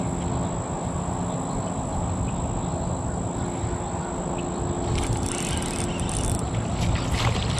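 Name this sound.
fish splash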